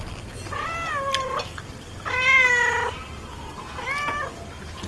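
Domestic cat meowing three times; the middle meow is the longest and loudest.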